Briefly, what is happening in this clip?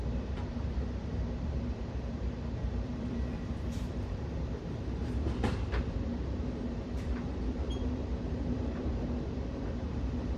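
Steady rumble of a Metra bi-level commuter coach running along the track, heard from inside the car, with a constant hum and occasional sharp clicks and knocks.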